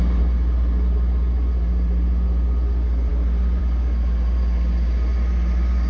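1996 Formula 252 BR bowrider's engine running steadily at low speed, a constant low rumble that does not change in pitch.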